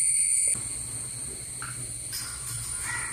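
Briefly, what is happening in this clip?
A few faint, short calls from pet conures while they eat, over a steady high whine and a low hum.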